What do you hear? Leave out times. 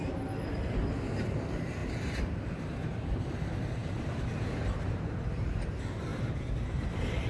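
Double-stack container train rolling past: a steady rumble of steel wheels on rail, with occasional sharp clacks as wheels cross rail joints.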